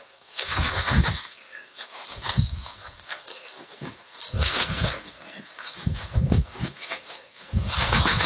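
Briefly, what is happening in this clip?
Woven sacks of fermenting rice-bran bokashi being rolled and kneaded by hand, rustling in about six bursts with short pauses between. The kneading breaks up bran that has set hard as it ferments.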